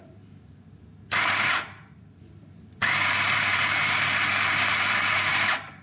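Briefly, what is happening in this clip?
Electric burr coffee grinder grinding beans into an espresso portafilter.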